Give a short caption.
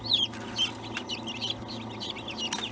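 Newly hatched chicks peeping nonstop, many short high chirps overlapping, over a steady low hum.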